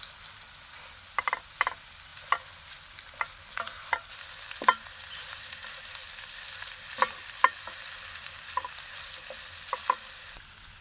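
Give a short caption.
A wooden spatula stirs chunks of potato and onion frying in a metal pot.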